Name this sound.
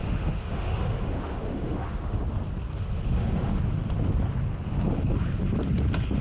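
wind noise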